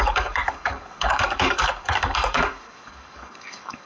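Typing on a computer keyboard: two quick runs of keystrokes with a short pause between them, stopping a little before three seconds in, followed by one faint click near the end.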